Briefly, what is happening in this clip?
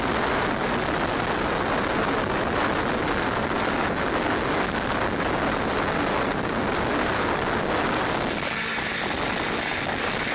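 Heavy wind rushing over a phone microphone on a motorcycle at highway speed, near 90 mph, over the 2006 Suzuki GS500F's engine.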